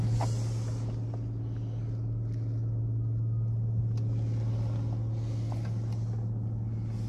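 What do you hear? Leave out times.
A steady low mechanical hum, with a few light clicks and rustles over it.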